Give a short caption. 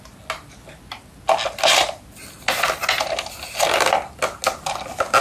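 Handling noise from hands on a plastic toy tractor: a sharp click.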